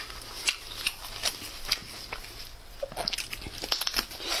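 Close-up eating sounds of pork knuckle: meat torn from the bone by hand and bitten, with wet chewing and many quick crackly clicks.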